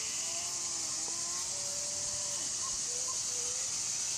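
G-scale garden train with its track-cleaner car running along the track: a steady high hiss with faint, short wavering squeals over it.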